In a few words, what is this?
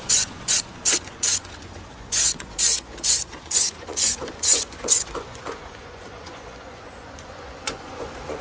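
socket ratchet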